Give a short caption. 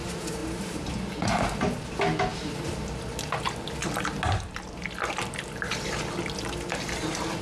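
Kitchenware clatter: scattered short knocks and scrapes over a steady low hum.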